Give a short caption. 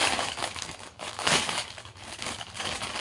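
Clear plastic bag crinkling in a string of rustles as it is opened and a folded t-shirt is pulled out of it.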